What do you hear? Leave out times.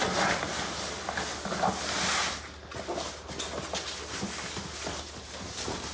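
Zipper on a padded nylon carry bag pulled in a few quick strokes.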